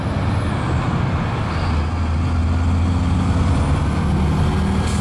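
Road traffic with heavy trucks passing: a steady low drone of big truck engines under tyre and road noise, and a short hiss near the end.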